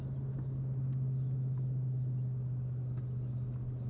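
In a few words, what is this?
motor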